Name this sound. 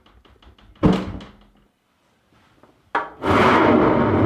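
alcohol flame whoosh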